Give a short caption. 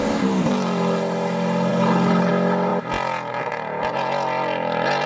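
Subaru Impreza WRX STI's turbocharged flat-four boxer engine at full race pace, its pitch climbing and dropping back at each gear change as the car comes past.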